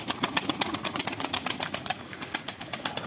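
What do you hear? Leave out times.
Domestic pigeons cooing, with short flurries of rapid wing flapping as they bathe in a rainwater puddle.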